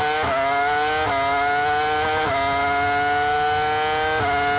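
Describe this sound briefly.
Ferrari F2004 Formula 1 car's 3.0-litre V10 heard onboard at high revs.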